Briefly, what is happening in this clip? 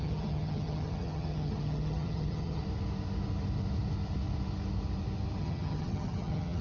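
John Deere combine harvester running steadily while it unloads soybeans through its auger into a grain truck.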